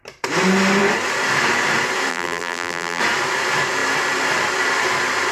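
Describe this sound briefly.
Countertop electric blender blending liquid jameed (rehydrated dried yogurt). A few knocks as the jug is set on its base.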